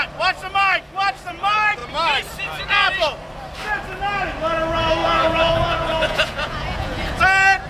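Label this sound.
horn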